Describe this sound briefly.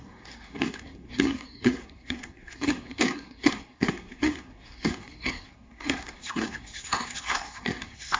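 Thin sheet ice crunching between the teeth as it is bitten off and chewed.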